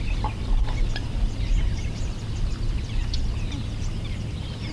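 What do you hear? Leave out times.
Small birds chirping over a steady low background hum, with a single dull thump late on.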